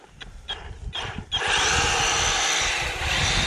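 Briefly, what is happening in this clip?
EGO battery power head driving its bristle brush attachment over dormant grass, brushing lightly to lift dead grass and thatch.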